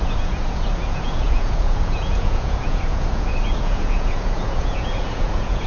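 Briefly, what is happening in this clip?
Birds chirping and twittering in short high calls, over a steady low rumble.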